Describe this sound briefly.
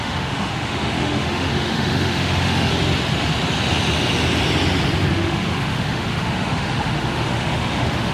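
Distant Airbus A320 with CFM56 jet engines passing overhead.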